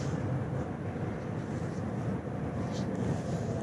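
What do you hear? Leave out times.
Steady low outdoor rumble.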